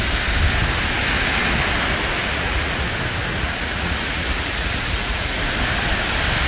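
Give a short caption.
Small waves breaking and washing up a sandy beach: a steady surf wash. Underneath it, wind buffets the microphone in uneven low rumbles.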